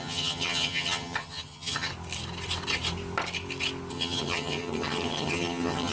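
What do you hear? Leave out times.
Mortar and pestle (cobek and ulekan) grinding chilies, shallots and garlic: a continuous run of knocks and gritty scrapes of the pestle against the mortar.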